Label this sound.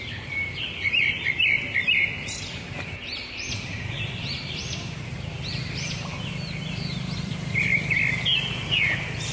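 bird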